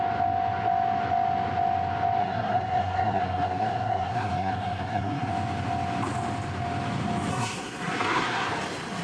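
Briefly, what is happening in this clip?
A level-crossing warning bell rings in a steady repeating rhythm.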